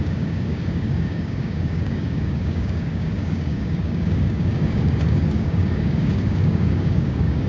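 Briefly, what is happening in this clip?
Jet airliner rolling along the runway, heard from inside the cabin.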